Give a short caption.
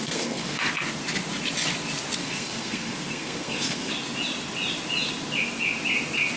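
A small bird chirping faintly.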